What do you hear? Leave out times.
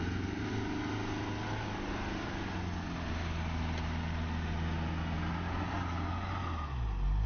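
Mitsubishi Pajero Sport's engine pulling steadily under heavy load as the SUV climbs a steep loose-sand slope.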